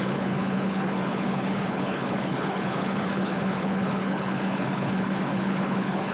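Loud steady mechanical drone of trains standing at the station platform, a constant low hum with two steady low tones under a broad rushing noise: a ridiculously loud noise.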